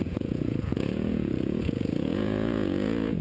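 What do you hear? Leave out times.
Honda CRF250R's single-cylinder four-stroke engine heard up close from the bike, revving up and dropping back again and again as it is ridden hard around a motocross track.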